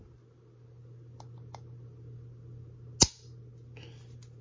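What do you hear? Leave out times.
Sharp metal clicks from a custom Infinity pistol's action being worked by hand.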